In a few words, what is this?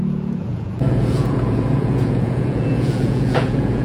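machine hum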